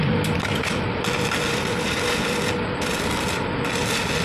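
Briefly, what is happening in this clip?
Electric arc welding on a steel gate pipe, the arc crackling steadily over a faint steady hum.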